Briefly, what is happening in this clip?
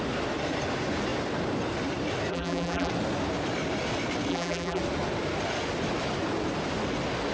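Freight train of autorack cars rolling past, a loud, steady rumble with dense clatter of wheels on the rails.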